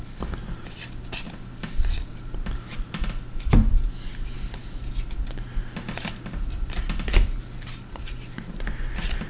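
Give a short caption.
A stack of 2020 Topps baseball cards being flipped through by hand, the glossy cards sliding off one another in irregular short clicks.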